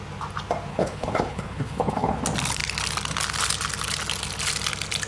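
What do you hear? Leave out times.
Aluminium foil crinkling and tearing as it is peeled off a shell of set hot glue.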